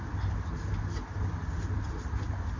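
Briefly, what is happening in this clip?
Soft rubbing and a few faint taps from dough being shaped by hand on a board, over a steady low hum.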